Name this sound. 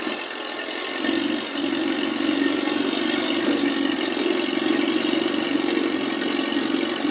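forklift engine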